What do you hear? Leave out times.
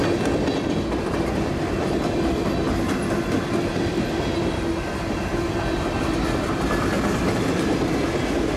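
Freight cars (tank cars and covered hoppers) rolling past, their steel wheels clacking over the rail joints with a steady rumble.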